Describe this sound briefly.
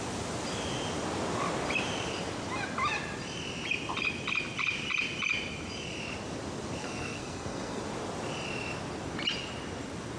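Steady wash of sea surf with a bird calling over it.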